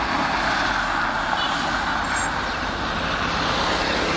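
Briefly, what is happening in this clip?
Diesel engine of a loaded dump truck running as it creeps along a dirt road, the low engine note shifting a few times, with the hum of road traffic behind it.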